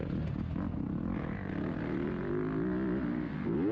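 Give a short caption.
Motocross dirt bike engine racing on the track, revving hard with its pitch climbing and dropping again and again as the rider works the throttle and shifts through the gears.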